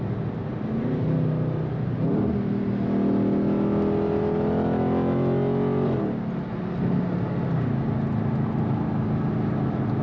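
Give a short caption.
Dodge Charger's 392 Hemi V8 heard from inside the cabin, droning steadily at highway cruising speed under tyre and road noise.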